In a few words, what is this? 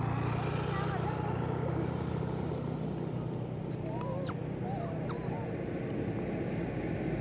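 vehicle engine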